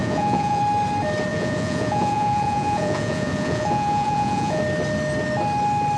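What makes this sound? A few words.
level crossing alarm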